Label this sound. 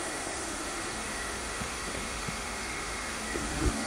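robot vacuum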